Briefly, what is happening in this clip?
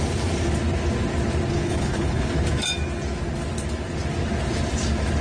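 Steady mechanical hum over a low rumble, with a few light clicks of a spatula stirring in a frying pan.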